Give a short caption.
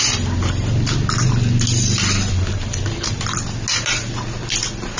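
Small metal spoons clinking and scraping against ceramic plates while scooping up chatpate, in frequent, irregular sharp clicks.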